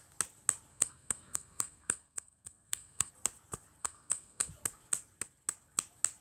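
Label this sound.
clicking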